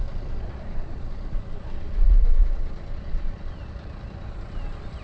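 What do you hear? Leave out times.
Wind buffeting the microphone.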